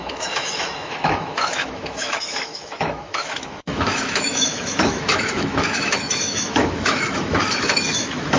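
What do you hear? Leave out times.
JH21 pneumatic power press punching steel hinge parts: a running series of sharp metal punch strokes over workshop machine noise.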